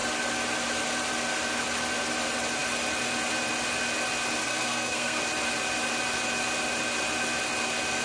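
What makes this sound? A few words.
robot vacuum dock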